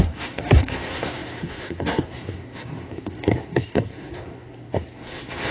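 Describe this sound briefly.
Scattered close knocks and taps with some rustling between them.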